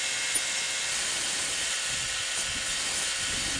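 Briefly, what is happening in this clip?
Belt grinder shaping a wooden axe handle: a steady hiss of the abrasive belt rubbing on the wood over the running motor.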